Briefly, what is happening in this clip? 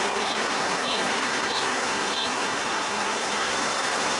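Kubota ER470 combine harvester running under load, cutting and threshing flattened rice.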